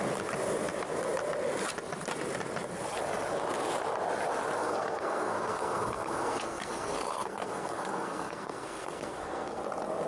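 Skateboard wheels rolling on concrete: a steady rolling rumble with frequent sharp clicks and clacks.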